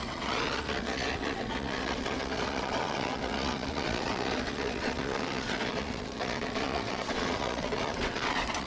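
Food sizzling steadily on a hot teppanyaki griddle, with metal spatulas clicking and scraping on the iron plate.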